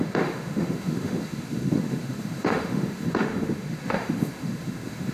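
Aerial fireworks shells bursting: five sharp bangs at uneven spacing, two close together near the start, two more around two to three seconds in, and a weaker one soon after.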